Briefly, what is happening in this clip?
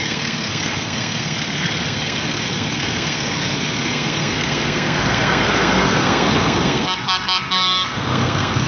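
Road traffic passing close by.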